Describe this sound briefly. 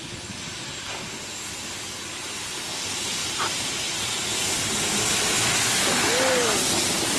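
A container freight train hauled by a JR Freight EF210 electric locomotive passes through a station without stopping.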